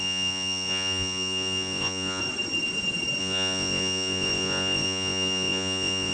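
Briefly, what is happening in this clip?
Rushing river water under a steady high-pitched whine of two held tones.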